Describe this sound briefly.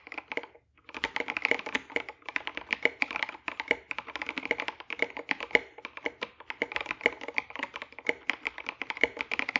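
Typing on a KBD67 Lite R2 mechanical keyboard with stock TKC Banana Split linear switches, a polycarbonate plate, case and plate foam, and SA-profile keycaps. Fast runs of deep, thoccy keystrokes come in bursts, with brief pauses between them.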